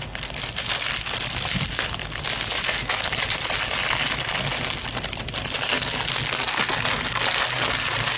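Clear plastic packaging crinkling and crackling as a bag of small packets of diamond-painting drills is handled and opened: a dense, continuous crackle of small clicks.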